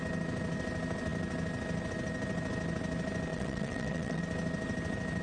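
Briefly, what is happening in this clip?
Helicopter in flight heard from inside the cabin: a steady, loud drone of engine and rotor with several constant tones held throughout.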